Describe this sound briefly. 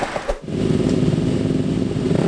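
Wind rush and rolling noise of a bicycle ridden over paving stones.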